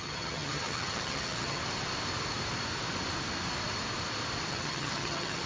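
Steady rushing of a waterfall, an even wash of falling water with no breaks, and a thin high steady tone held over it.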